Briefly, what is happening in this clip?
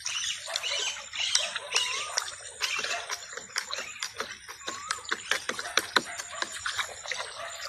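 A metal rod stirring a thick, wet powder paste in a bucket: a faint, continuous wet slosh and squelch, broken by many small clicks and knocks as the rod works through the paste and touches the bucket.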